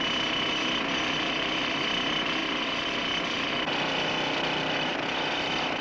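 Hand-held pneumatic rock drill boring into a concrete column: a loud, steady hammering din with a high whine on top, running without a break.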